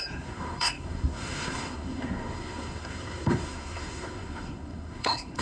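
Glass beer bottles clinking and knocking on a table: a few sharp, ringing clinks spread out, then a quick cluster of them near the end.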